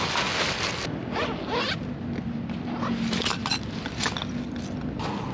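Zipper of a motorcycle seat bag being pulled open in a series of short rasping strokes, with clicks and rustling of nylon gear bags as they are handled.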